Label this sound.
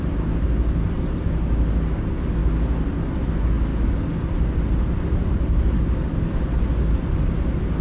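ambient rumble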